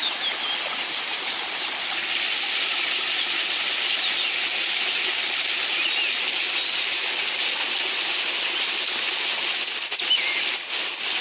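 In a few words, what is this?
running water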